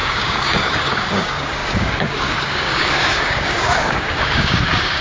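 Wind buffeting the microphone over water rushing along the hull of a sailing yacht under way.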